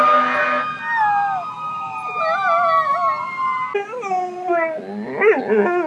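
Beagle puppy howling with its head raised, a long wavering howl that slowly falls in pitch. About three and a half seconds in, it gives way to a second dog making short, wavering whining calls that swoop up and down.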